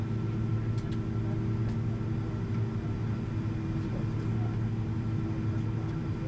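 Boeing 777-200ER jet engines running with a steady drone: a strong low hum carrying several steady tones, with a few faint clicks about a second and a half and one and a half seconds in.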